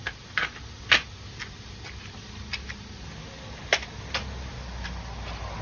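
Folding stroller being handled and set up: a string of sharp plastic and metal clicks and clacks from the frame, seat and latches, the loudest about a second in and another about four seconds in, over a steady low rumble.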